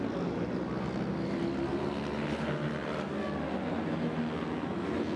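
Steady drone of racing motorcycle engines running at a distance, several engine notes overlapping over a constant noisy rumble.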